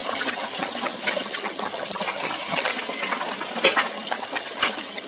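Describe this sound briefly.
Pot of mung bean soup boiling hard.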